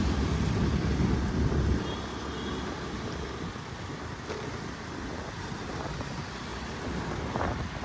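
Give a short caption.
Road and traffic noise heard from a car driving through city streets: a steady hum of engines and tyres.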